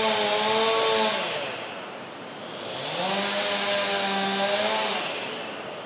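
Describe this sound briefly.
Two-stroke gasoline chainsaw cutting wood.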